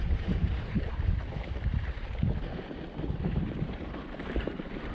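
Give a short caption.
Wind buffeting the microphone of a bicycle-mounted camera, over the uneven rumble of the bike rolling along a dirt trail.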